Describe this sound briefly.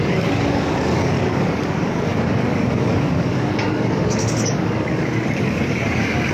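Steady street noise of road traffic and people.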